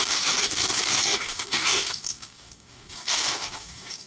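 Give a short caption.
Plastic packaging crinkling and tearing as a packet of fabric is opened and handled.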